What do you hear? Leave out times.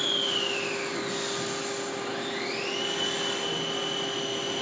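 Haas VF-2SS CNC vertical mill running, a steady machine hum throughout.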